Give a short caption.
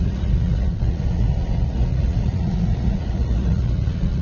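Steady low rumble of a road vehicle on the move.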